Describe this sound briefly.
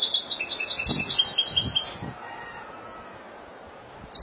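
European goldfinch singing two phrases of rapid, high twittering trills.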